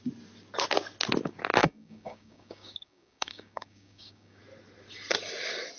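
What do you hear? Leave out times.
Fountain pen and paper being handled on a desk.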